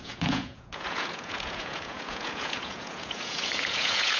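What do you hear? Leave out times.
Frozen tater tots poured into hot peanut oil.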